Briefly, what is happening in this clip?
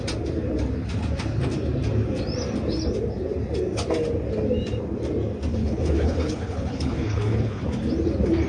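Many racing pigeons cooing together, a continuous low burble.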